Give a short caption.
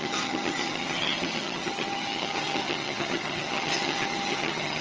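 CC 203 diesel-electric locomotive and its passenger coaches passing close by at speed.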